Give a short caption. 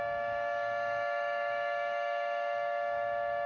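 Federal Signal 2T22 dual-tone mechanical outdoor warning siren sounding its steady alert signal, a loud, unwavering two-tone chord held at full speed.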